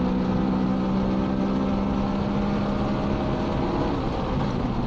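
Honda Civic Si sedan's (FA5) 2.0-litre four-cylinder engine heard from inside the cabin, holding a steady high note at speed. About four seconds in, the steady note breaks up and wavers.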